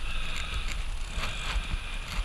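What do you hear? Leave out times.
Bicycle riding.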